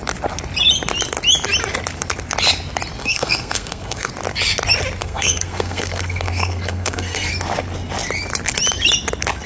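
Wild birds pecking and cracking seed: a rapid, irregular scatter of small clicks and crunches, with a few short high chirps now and then.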